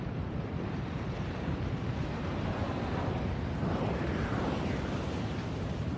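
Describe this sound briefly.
Steady, deep rushing noise of a burning oil-well fire, its flames jetting from the wellhead.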